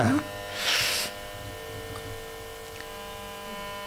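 Steady electrical mains hum, with a short hiss about a second in.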